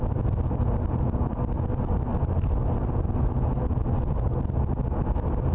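Steady road and engine noise inside a car cruising on a motorway, a low, even rumble.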